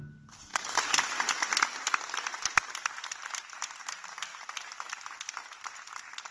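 The final violin-and-piano chord dies away, and an audience breaks into applause about a second in. The clapping thins a little toward the end.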